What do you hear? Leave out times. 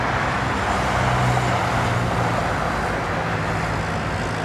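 A Boeing 777-200ER's twin Rolls-Royce Trent 895 jet engines heard from a distance, running steadily as the airliner waits on the runway: a constant rushing noise with a low hum underneath.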